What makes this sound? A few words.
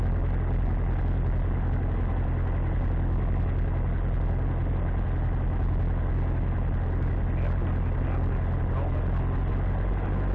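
airplane engine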